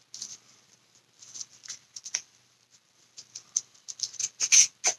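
Light clicks and scrapes of a small plastic cup and stir stick being handled by gloved hands, sparse at first, then quick and louder over the last two seconds.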